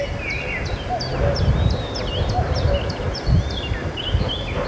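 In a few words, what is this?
songbirds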